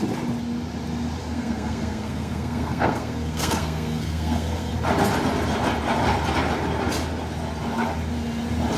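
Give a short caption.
CASE crawler excavator's diesel engine running steadily as its bucket digs and pries at broken rock.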